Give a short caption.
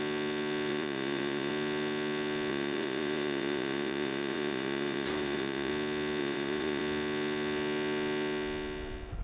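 Stationary electric wood crusher (11 kW, 400 V motor) running empty with nothing fed in.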